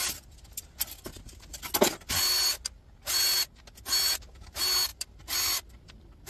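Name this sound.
cordless drill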